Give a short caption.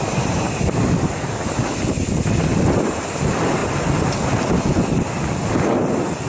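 Mountain bike descending a dirt downhill trail at speed, heard from a camera riding along with it: continuous rattling and knocking of the bike over bumps, tyre noise on dirt and wind rushing over the microphone.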